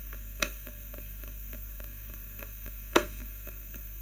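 Spirit box sweeping the AM band in reverse: a steady hum and static cut by a fast run of faint ticks as it steps from station to station. Two short sharp clicks stand out, one under a second in and a louder one about three seconds in.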